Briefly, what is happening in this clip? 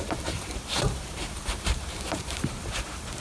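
Plastic spatula scraping and clicking against the edge of a 1997 Toyota Camry's plastic dome light lens as it is pried at: irregular small clicks and taps.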